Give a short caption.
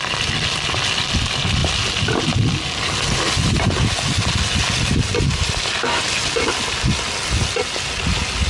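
Shucked clam meat sizzling in hot soybean oil with chopped garlic in a non-stick frying pan. The sizzle starts as the clams go into the oil.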